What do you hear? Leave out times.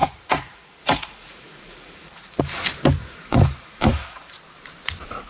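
Wood being struck with a tool.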